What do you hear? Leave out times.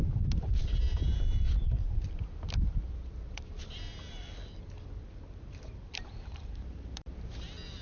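Gusts of wind rumbling on the microphone.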